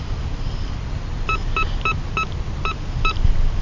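A handheld metal-detecting pinpointer beeping about six times in quick, short blips as it is probed near the hole, signalling a metal target close by.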